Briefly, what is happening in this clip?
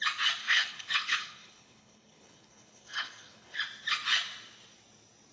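Parrot giving loud, short squawking calls in three quick bursts of four to six calls each.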